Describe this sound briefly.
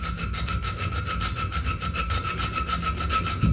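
Hand file rasping back and forth on a small steel angle-iron bracket held in a bench vice, filing a round 8 mm hole out square.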